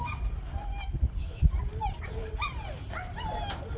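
A dog whining and yipping in short, bending high cries, over a steady low rumble of wind on the microphone, with one brief low thump about one and a half seconds in.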